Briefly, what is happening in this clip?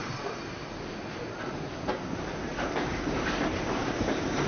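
Bombardier R62A subway train pulling out of an elevated station.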